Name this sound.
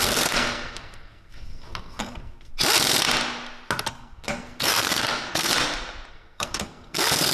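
impact wrench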